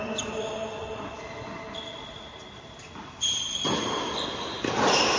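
A tennis ball bouncing on a hard court a few separate times, echoing in a large indoor hall. The noise of the court grows louder near the end.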